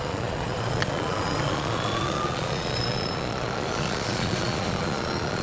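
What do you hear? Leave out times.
Small electric motor and propeller of a scratch-built EPP foam RC Yak aerobatic plane whining in flight, its pitch rising and falling as the throttle is worked through hovers and passes, over a steady low hum.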